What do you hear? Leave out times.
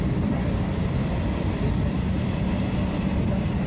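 Passenger train running along the track, heard from inside the carriage: a steady low hum over the rumble of the wheels on the rails.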